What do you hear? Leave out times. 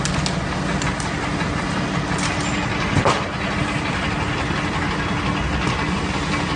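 Tractor-driven screw cone log splitter running steadily, its threaded steel cone boring into logs, with a few sharp cracks as the wood splits apart.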